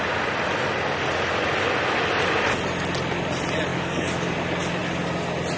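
Steady vehicle engine running. About two and a half seconds in, the sound changes from a broad hiss to a steady low engine hum, a truck engine running the aerial lift, with a few light clicks.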